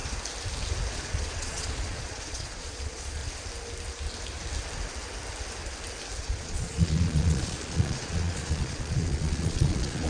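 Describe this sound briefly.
Heavy rain falling steadily.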